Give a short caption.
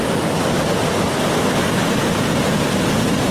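Ocean surf.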